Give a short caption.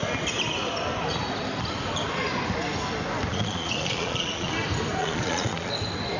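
Basketball game sound in a gym: a ball being dribbled on a hardwood court under the voices of players and spectators.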